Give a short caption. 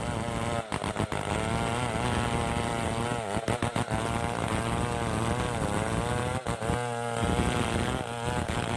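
Stihl 070 two-stroke chainsaw running at high revs, ripping a log lengthwise into planks, its pitch wavering under load.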